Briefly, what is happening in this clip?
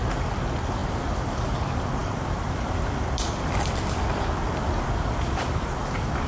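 Steady outdoor background noise with a water-like hiss, like a creek trickling.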